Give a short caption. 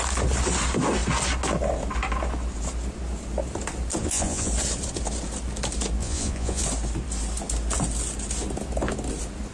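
Paper rustling and pages of a thick hardcover notebook being flipped and handled, with scattered light taps and crinkles.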